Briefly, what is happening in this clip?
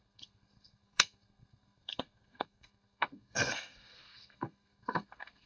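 Handling noises: sharp clicks and light knocks as a plastic oil jug is set down and a dipstick is handled.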